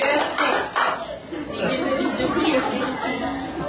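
Small-group applause tapering off within the first second, with a sharp click about a second in, then low indistinct chatter and murmuring.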